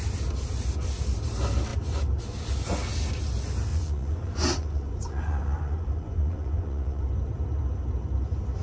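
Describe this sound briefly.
Chamois-covered foam applicator wiping over a leather car seat: a soft, repeated rubbing as a ceramic coating is spread.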